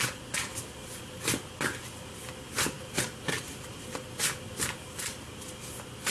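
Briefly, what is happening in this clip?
A deck of tarot cards being shuffled by hand.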